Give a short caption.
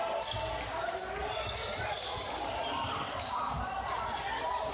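Basketball game in a gymnasium: steady chatter from the crowd in the stands, with a basketball being dribbled and bouncing on the hardwood court.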